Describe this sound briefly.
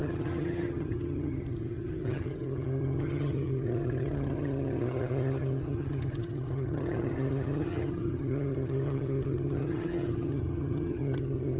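Motorcycle engine running under constant throttle changes.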